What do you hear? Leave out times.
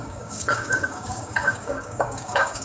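Wooden spatula scraping and tapping around a nonstick wok in irregular strokes as dried shrimp are stir-fried, over a light sizzle of hot oil.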